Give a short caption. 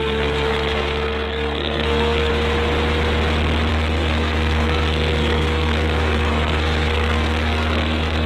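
Motors and propellers of a camera-carrying radio-controlled aircraft spinning up from rest.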